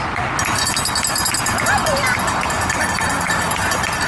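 Steady rhythmic hand clapping, about three and a half claps a second, with a voice calling briefly in the middle.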